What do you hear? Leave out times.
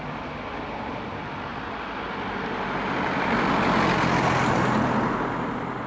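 A car driving past close by.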